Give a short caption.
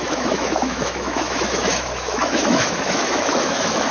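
Two people wading through knee-deep river water, their legs splashing continuously and unevenly.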